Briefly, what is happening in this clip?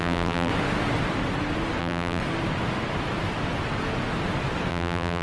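Steady rushing roar of the 50-metre Gamla waterfall plunging into its gorge.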